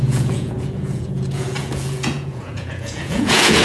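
A steady low hum with a few faint ticks, fading out after about two and a half seconds. Near the end, a louder rush of footsteps and a dog moving on a wooden floor.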